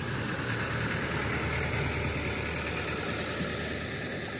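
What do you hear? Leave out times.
A motor vehicle's engine running, growing louder to a peak and fading again as it passes.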